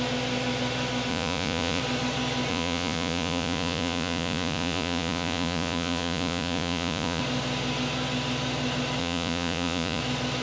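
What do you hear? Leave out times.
A steady mechanical hum made of several fixed tones.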